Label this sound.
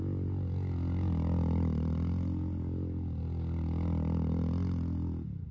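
ATV engine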